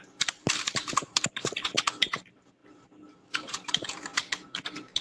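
Computer keyboard typing in two fast runs of keystrokes with a pause of about a second between them, as an email address and then a password are typed in.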